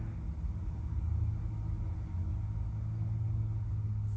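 A steady low hum, with a brief click at the very start.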